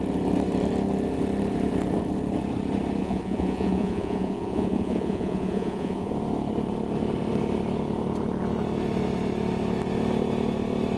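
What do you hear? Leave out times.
Snorkelled ATV engine running steadily at cruising speed, heard close up from the riding quad itself, with little change in pitch.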